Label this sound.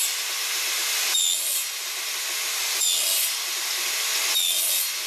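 table saw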